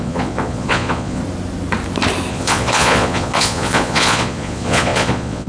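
Brown paper grocery bag crinkling and rustling in faint, irregular crackles as a cat moves around inside it.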